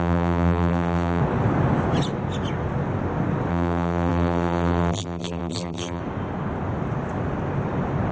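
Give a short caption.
Common myna calling in short, sharp whistles and chattering notes that come in scattered clusters, over a steady low background hum.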